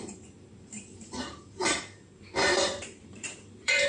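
Metal clatter from a stainless steel pressure cooker: its lid being handled and a steel ladle knocking and scraping inside the pot, in a few separate clinks and scrapes. A sharper clank just before the end rings on briefly.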